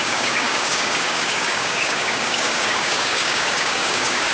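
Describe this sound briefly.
Heavy rain pouring down in a steady hiss, with occasional sharper drop hits.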